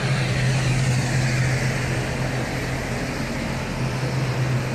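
Propeller drone and engine noise of a Bombardier DHC8-Q400 turboprop heard from inside the cabin after landing, a steady low hum with a whine slowly falling in pitch as the engines wind down.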